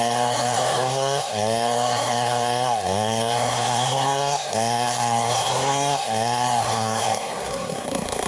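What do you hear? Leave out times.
Two-stroke chainsaw ripping lengthwise along a log.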